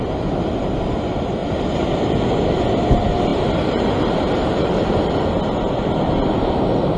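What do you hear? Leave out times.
Ocean surf and swell washing over the rocks, a steady rushing noise that builds slightly, with wind on the microphone.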